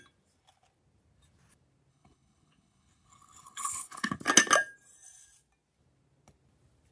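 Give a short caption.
Glossy slime squelching as hands squeeze and pull it apart in a glass tray, in four short bursts with quiet stretches between.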